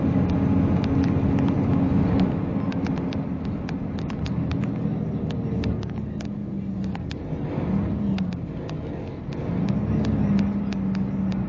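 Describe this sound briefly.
Cabin noise inside a 1996 Hino RG197K diesel bus under way.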